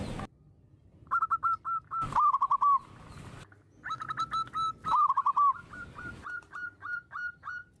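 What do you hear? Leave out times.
Zebra dove (perkutut) calling, labelled as a female's call: phrase after phrase of quick, high staccato coo notes, each run ending in a couple of lower, drawn-out coos, with short breaks between phrases. Several phrases break off abruptly, as in an edited recording.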